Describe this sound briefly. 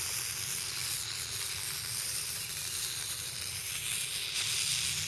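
A lump of sodium metal hissing and fizzing steadily as it reacts on the surface of water, giving off hydrogen.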